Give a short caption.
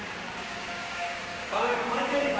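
Men's voices talking and exclaiming in bursts over a steady background hum.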